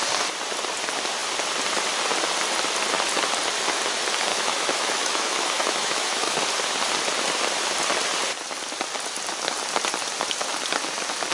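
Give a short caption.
Steady rain falling through the forest.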